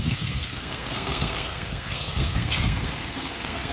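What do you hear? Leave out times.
Water spraying from a hose onto a motorcycle and splashing on a concrete floor.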